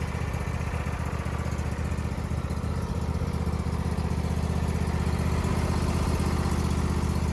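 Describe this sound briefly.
Husqvarna riding mower's Briggs & Stratton V-twin engine idling steadily just after a start, throttle left at idle.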